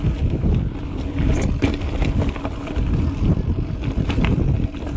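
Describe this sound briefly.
Mountain bike riding over dirt singletrack: wind noise on the microphone and tyres rolling on the ground, with frequent clicks and rattles from the bike over bumps.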